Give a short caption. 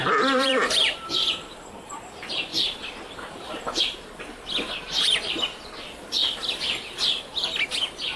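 Small birds chirping in quick, scattered chirps.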